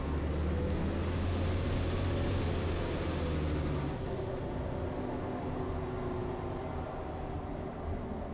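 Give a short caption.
Volvo Olympian double-decker bus in motion, heard from the upper deck: a steady rumble of engine and road noise with faint whining tones running through it, the strange differential noise the rider is recording.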